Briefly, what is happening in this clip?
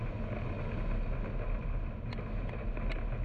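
Steady road and tyre noise of a car driving, heard from inside the cabin.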